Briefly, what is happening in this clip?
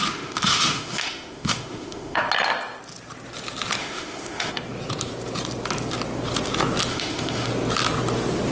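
Metal spoon scraping seeds and stringy pulp out of a halved spaghetti squash: a quick run of quiet, wet scrapes and soft tearing.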